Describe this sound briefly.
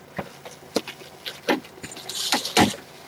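Disposable absorbent pad rustling and crinkling as hands smooth it flat and tuck it in.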